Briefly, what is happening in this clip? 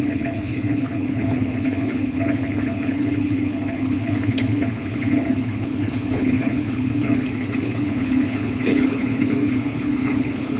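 National semi-automatic twin-tub washing machine running, its wash tub churning and its spin dryer spinning a load of clothes.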